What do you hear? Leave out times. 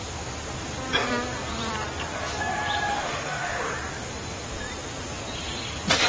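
A flying insect buzzing.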